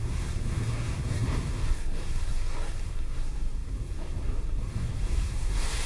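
Low, steady rumbling drone of a dark ambient film score, with a few faint small knocks and a brief rising hiss near the end.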